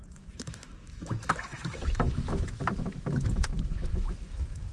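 Gill net being hauled by hand into a small fishing boat: water splashing, the wet net and scattered knocks against the boat, busier and louder from about two seconds in.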